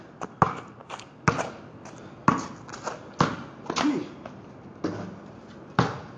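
Basketball bouncing on a concrete street as a player dribbles: sharp, short thuds about once a second, with a gap of about a second near the middle.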